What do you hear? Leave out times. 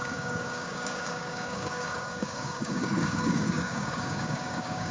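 McCormick MC105 tractor running steadily while working a hay tedder, its engine sound rising and falling, with a steady high whine held over it.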